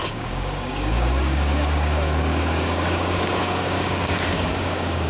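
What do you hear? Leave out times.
Land Rover Defender's engine pulling under load as it climbs a muddy slope.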